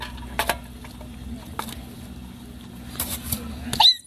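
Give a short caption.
Metal clinks and scrapes of rice being served from an aluminium pot onto a steel plate: a few sharp clinks over a steady low hum.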